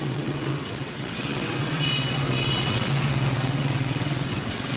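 Street traffic with a small vehicle engine running close by, growing louder about two seconds in and easing off near the end. Two short high beeps sound about two seconds in.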